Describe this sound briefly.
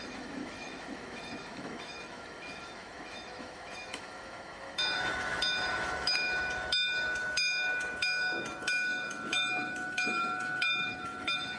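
Alco diesel locomotive rumbling as it rolls slowly.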